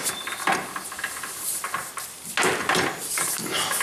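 Capstan turret of a Herbert No. 4 capstan lathe being unlocked and worked round by hand: a few metal clunks and knocks, the loudest about two and a half seconds in, with a brief high squeak near the start.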